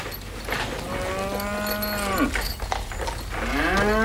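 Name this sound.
cow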